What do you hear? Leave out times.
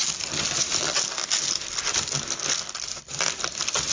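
A foil balloon crinkling and rustling as hands work it onto a stem of twisted latex balloons.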